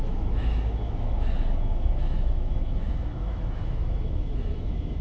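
A steady low rumble, with short breathy puffs about every 0.8 s in the first two seconds, like a person panting.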